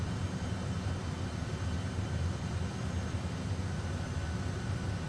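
Steady low rumble of an Airbus A320 flight deck during an autopilot ILS approach, with a few faint steady higher tones above it.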